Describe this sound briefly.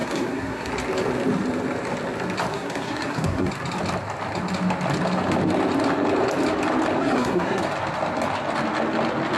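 HO-scale model train running on the layout: a steady electric motor hum that rises and falls, with wheels clicking over the rail joints.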